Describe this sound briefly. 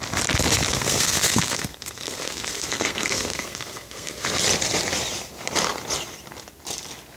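Plastic shipping bag crinkling irregularly as it is handled.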